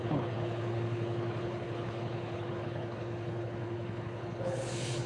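Diesel locomotive of an approaching Metrolink commuter train, its engine making a steady low drone. A short falling tone comes just after the start, and a brief hiss comes near the end.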